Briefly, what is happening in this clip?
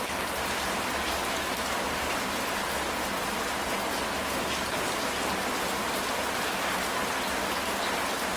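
Steady rain falling.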